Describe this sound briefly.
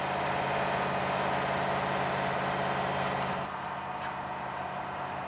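1991 Holmer KRBS self-propelled sugar beet harvester running steadily as it lifts beet: its 14.6-litre Mercedes-Benz V8 engine together with the lifting and cleaning machinery.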